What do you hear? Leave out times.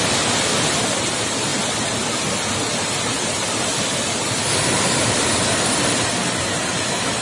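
Waterfall.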